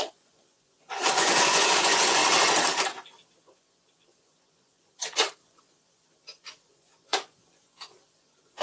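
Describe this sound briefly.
Electric home sewing machine stitching in stops and starts.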